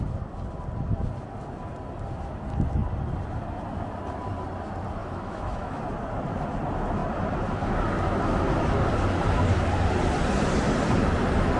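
Road traffic on a busy city avenue: a steady low rumble of engines and tyres that grows louder from about five and a half seconds in as vehicles draw near.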